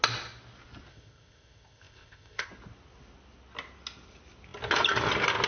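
A floor jack being let down and metal tools being handled: one sharp metallic click just after the start, two faint clicks, then about a second of metallic clinking and rattling near the end.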